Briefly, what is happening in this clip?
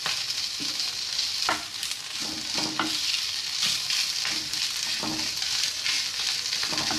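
Spiced potato and onion filling sizzling in a frying pan while a wooden spatula stirs and scrapes it, with a steady frying hiss.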